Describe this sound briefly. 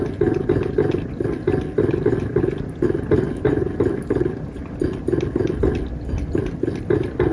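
Cat lapping water from a bowl: a quick, steady rhythm of wet laps.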